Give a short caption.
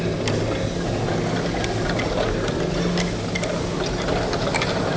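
Close-miked upright piano with its front off, played for its mechanism rather than its notes: a dense, noisy clatter of keys and hammers.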